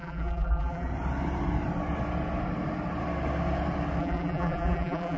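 Farm tractor engine running steadily under load as it pulls a chisel plow through the soil, growing gradually louder as it approaches.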